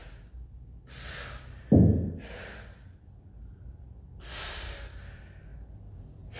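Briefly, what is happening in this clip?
Heavy, rhythmic breathing of a man working through a kettlebell swing-and-snatch set.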